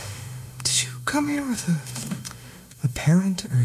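A man murmuring and half-whispering under his breath in two short stretches, with no clear words. A few soft computer-keyboard clicks and a low steady hum sit underneath.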